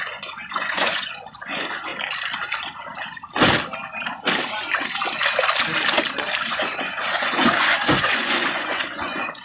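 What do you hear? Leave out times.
Water splashing, with a continual run of sharp slaps, knocks and rustles as a netful of harvested milkfish is handled and loaded into sacks.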